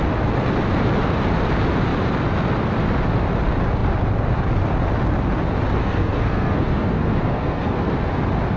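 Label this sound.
wind noise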